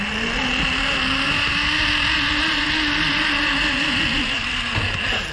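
Zip-line trolley running along a steel cable: a steady whirring whine that rises in pitch as it picks up speed, holds, then drops off about five seconds in.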